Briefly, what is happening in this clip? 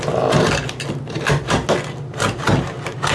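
Paper wrapping being torn and crinkled off a cardboard firework cake.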